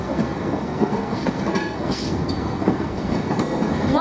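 Yeoman stone hopper wagons of a freight train rolling steadily past, their wheels rumbling and clattering over the rail joints with scattered short clicks.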